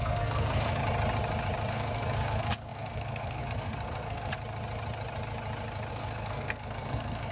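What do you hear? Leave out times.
A backhoe loader's diesel engine idles steadily.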